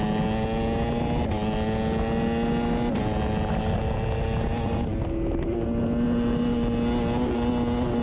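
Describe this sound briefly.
Onboard sound of a Ducati Panigale V4 road bike's V4 engine lapping a track at speed.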